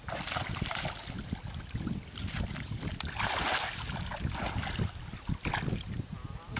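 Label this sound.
cast net splash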